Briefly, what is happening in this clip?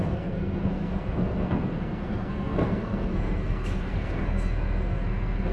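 Steady running noise heard from inside a Konstal 805Nm tram under way: a low hum from the motors and wheels on the rails, with scattered clicks and rattles.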